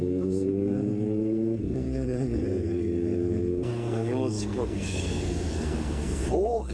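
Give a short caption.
Honda CBR650R motorcycle's inline-four engine under way, heard from the rider's position. The pitch climbs as the bike accelerates.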